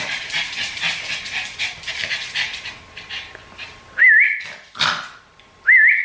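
Small dog whining: two short, high whines about a second and a half apart, the first a little past halfway, with a short sharp sound between them and softer shuffling and breathing noises before.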